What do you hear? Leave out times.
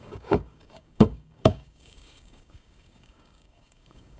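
Plywood speaker-cabinet panels and braces being set down and knocked into place during glue-up: a scatter of sharp wooden knocks.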